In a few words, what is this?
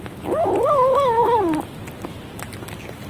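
cat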